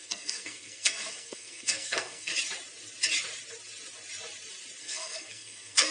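Spoon stirring and tossing cooked poha (flattened rice) in a steel kadhai: irregular scrapes and knocks of the spoon against the pan, the sharpest about half a second in and again near the end.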